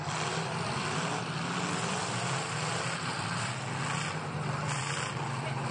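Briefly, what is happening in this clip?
Several demolition derby cars' engines running loudly and steadily in the arena, with crowd chatter underneath.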